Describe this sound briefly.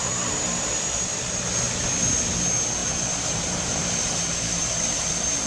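Pilatus PC-6 Turbo Porter's turboprop engine running at taxi power as the aircraft moves close by: a steady high turbine whine over the propeller's drone.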